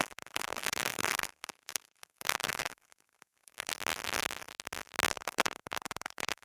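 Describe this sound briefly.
Choppy, garbled noise from a breaking-up phone connection, cutting in and out in irregular bursts with short gaps: the call line is failing.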